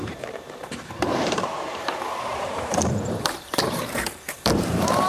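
Skateboard wheels rolling over concrete, with several sharp clacks and knocks of the board during tricks. Close to the end a loud, steady tone starts suddenly.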